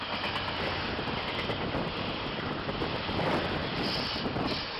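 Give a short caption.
Passenger train passing close by, the loud rolling clatter of its carriages over the rails, starting suddenly as it reaches the microphone.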